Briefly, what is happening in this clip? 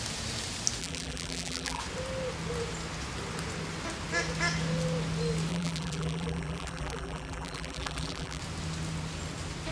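Steady rain falling on the ground and leaves.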